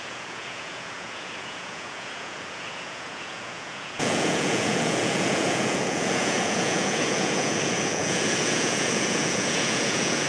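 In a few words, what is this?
camp stove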